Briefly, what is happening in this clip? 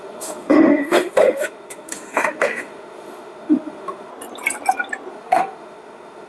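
A series of irregular clinks and knocks from a stainless steel milk pitcher and a plastic milk bottle being handled and set down.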